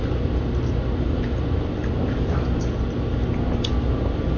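Steady low background hum, with a handful of light, sharp clicks of chopsticks and tableware at the dinner table.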